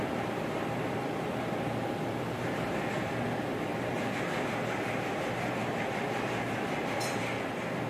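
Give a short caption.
Steady, loud rumble and hum of running ventilation machinery, with a constant low hum and a faint whine.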